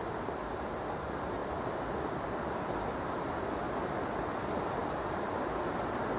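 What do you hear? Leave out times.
A row of firework ground fountains spraying sparks with a steady rushing hiss that slowly grows louder.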